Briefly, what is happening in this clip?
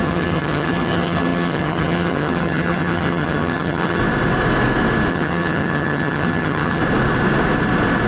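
Helicopter in flight, heard from inside the cabin: a steady, loud rotor and engine noise with a thin high whine running through it.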